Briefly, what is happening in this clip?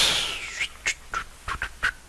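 A man breathing close to the microphone.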